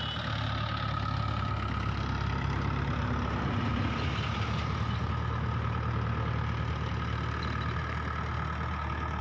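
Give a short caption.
Mahindra 575 DI tractor's four-cylinder diesel engine running steadily.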